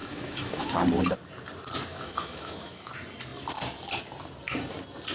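Close-up eating sounds: a person biting and chewing pieces of cooked desi chicken off the bone, with several short sharp crunching clicks.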